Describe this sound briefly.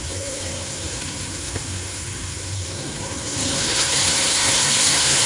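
Chopped onions and garlic frying gently in hot oil in a stainless steel pot.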